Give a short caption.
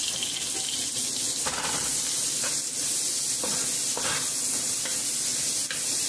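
Sliced onions sizzling in hot oil in a frying pan, a steady hiss.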